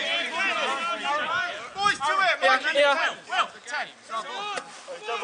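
Several men's voices calling and talking over one another, footballers' shouts and chatter on the pitch.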